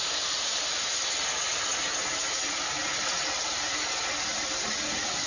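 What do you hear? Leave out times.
A 24 by 16 HD hammer mill pulverising a bucketful of spent shotgun shells, bashing the brass bases and plastic hulls apart.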